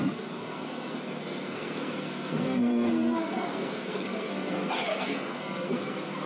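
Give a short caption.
A steady machine hum.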